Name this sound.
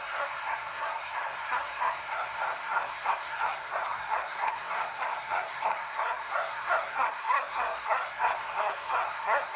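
model steam locomotive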